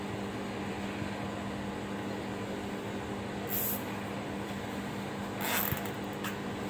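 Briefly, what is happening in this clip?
Steady machine hum.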